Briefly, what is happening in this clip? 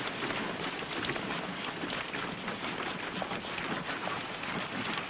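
Steady rushing outdoor noise from an old film soundtrack.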